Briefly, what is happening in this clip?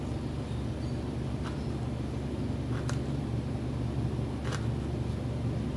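Steady low background hum with a haze of noise, broken by four light clicks.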